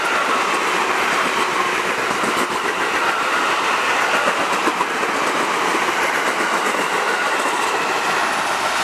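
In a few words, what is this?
train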